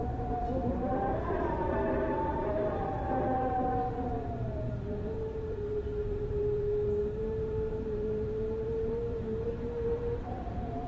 Wind whistling through the edge of the window.